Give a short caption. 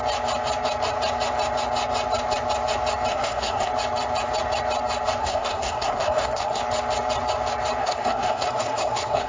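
Cowells 90ME small metal lathe running under its own motor with the automatic carriage feed engaged, the motor and gear train whirring steadily as the carriage traverses slowly.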